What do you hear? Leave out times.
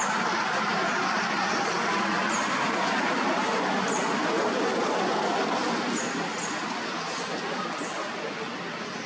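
Steady outdoor background noise with short, high chirps scattered through it, like small birds calling.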